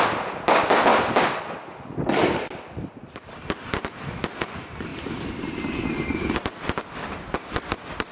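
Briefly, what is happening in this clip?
Fireworks going off in long dense bursts of crackling and bangs.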